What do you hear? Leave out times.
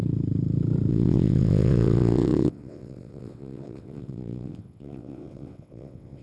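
Enduro dirt bike engine revving hard up close, climbing in pitch and loudness.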